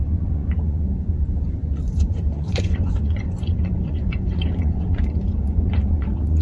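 A person chewing cold, hard french fries dipped in ranch, with faint crunchy clicks starting about two seconds in, over a low steady hum.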